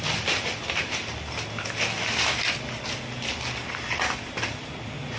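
Dry corn husks rustling and crackling as they are torn off the cobs and handled by hand, with a handful of sharp snaps among the rustle.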